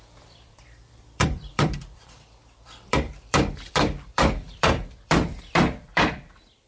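Hammer striking a nail into a wooden edge board: two blows, then after a pause a steady run of eight blows at about two a second.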